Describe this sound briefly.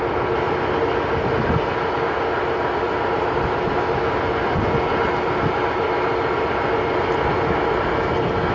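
Amtrak Midwest Siemens Charger diesel locomotive standing with its engine running, a steady hum with several held tones that does not change.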